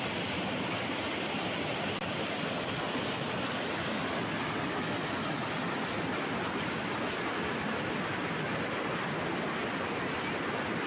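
Steady rush of water pouring down a small waterfall into a swimming hole, an even hiss without a break.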